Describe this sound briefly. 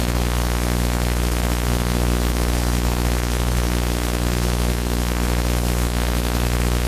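A steady low hum with many overtones under a constant layer of static hiss.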